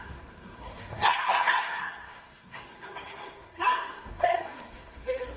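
A dog barking in short, sharp barks, several times over a few seconds.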